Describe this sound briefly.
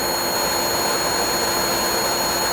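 Room tone: a steady hiss with a faint constant hum, and no distinct sound over it.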